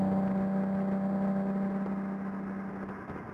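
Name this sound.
car engine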